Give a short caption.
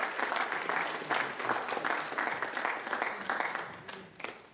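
Audience applauding.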